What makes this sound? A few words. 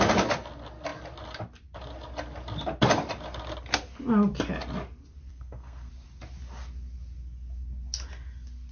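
sewing machine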